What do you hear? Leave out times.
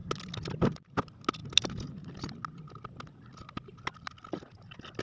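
Irregular clicks and knocks of an amplifier circuit board, hand tools and small parts being handled on a wooden workbench, over a faint steady whine and a low hum.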